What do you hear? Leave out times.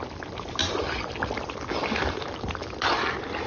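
A ladle stirring a bubbling, watery duck curry in a large iron wok: liquid sloshing and simmering.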